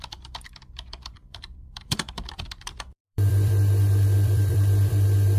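A run of irregular sharp clicks for about three seconds, then a jade-carving machine's motor starts running with a loud, steady hum as its felt polishing wheel spins against a carved jadeite piece.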